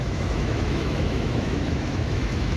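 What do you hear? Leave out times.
Long freight train of covered hopper wagons rolling past at close range: a steady, loud noise of steel wheels running on the rails, heaviest in the low end, with no change in level.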